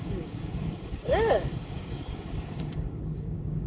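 Steady low rumble of a Toyota Camry heard from inside the cabin while driving. This is the drone the driver, moments later, believes is a worn wheel bearing. A faint high whine stops about three seconds in.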